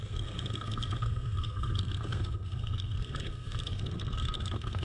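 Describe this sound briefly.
Mountain bike ridden fast over a woodland dirt trail: wind buffeting the microphone, tyre noise and the bike rattling over bumps.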